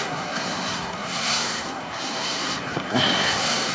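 Thick wet slurry pouring in a slow stream from a metal container into a plastic bucket and piling up, with soft wet slopping sounds.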